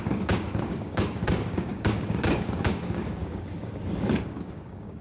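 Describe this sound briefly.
Daytime fireworks display.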